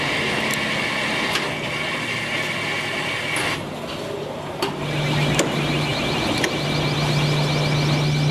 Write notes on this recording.
Sense of Place Audio for Audio Documentary Class